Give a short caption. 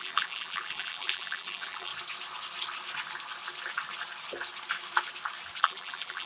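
Chicken pieces in spice paste sizzling steadily in hot oil in a wok, with many small crackles and pops.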